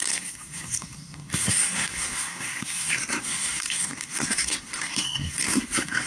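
A paper label being peeled and torn off a cardboard mailer, fingernails scratching and picking at the torn card surface: a scatter of short rips and scrapes, busiest in the last two seconds.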